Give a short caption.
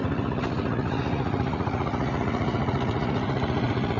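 Boat engine running steadily, slowly growing louder.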